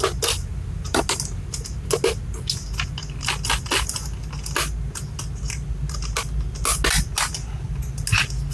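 Irregular sharp clicks and taps of hard plastic and a metal screwdriver as the battery cover of a toy's plastic remote control is unscrewed and taken off, with a louder cluster of clicks about six and a half seconds in.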